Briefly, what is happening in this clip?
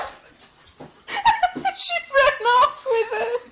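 Dogs barking during play, mixed with a woman laughing.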